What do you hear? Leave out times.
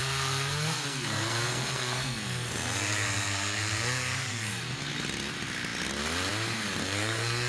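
Chainsaw carving a wooden sculpture.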